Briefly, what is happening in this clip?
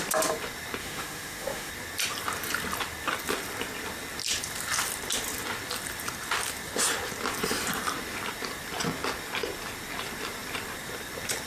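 A person eating cooked raccoon meat off the bone: quiet bites and chewing, with scattered short sharp clicks.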